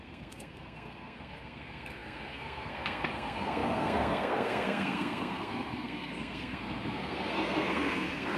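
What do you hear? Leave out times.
Road traffic.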